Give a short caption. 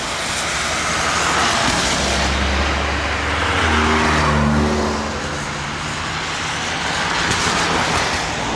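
Road traffic on a wet road: cars passing one after another with swelling and fading tyre hiss.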